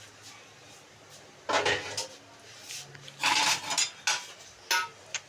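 A metal spoon knocking and scraping against a metal cooking pot of boiling rice and water as it is stirred: a string of sharp clanks, some ringing briefly, starting about one and a half seconds in.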